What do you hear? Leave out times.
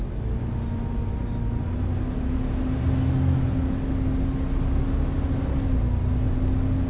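Volvo B7TL double-decker bus heard from inside the passenger saloon while under way: the engine and driveline run with a low rumble and a steady whine that steps up and down in pitch a few times.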